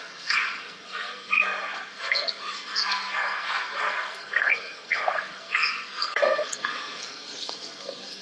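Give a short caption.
Small dogs or puppies yapping and yipping.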